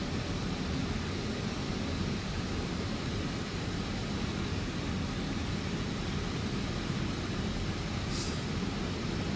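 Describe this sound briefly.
Steady flight-deck noise of an Airbus A320 on approach, a constant even rush that is strongest in the low range.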